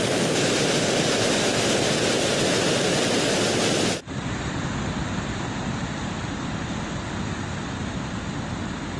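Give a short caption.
Steady rush of fast-flowing river water over rocks.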